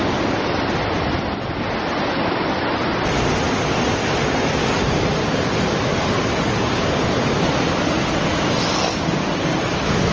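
River rapids: white water rushing over and around rocks, a steady, loud rush of water.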